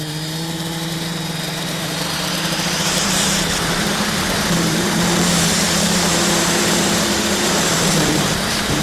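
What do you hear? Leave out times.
Multicopter's electric motors and propellers buzzing, heard from the camera on the craft itself, the pitch stepping up and down as the throttle changes over a steady rushing hiss.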